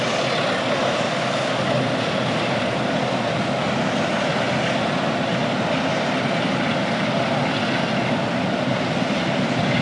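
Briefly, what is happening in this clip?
A vessel's diesel engine running steadily, heard from aboard a barge, with a continuous rushing drone.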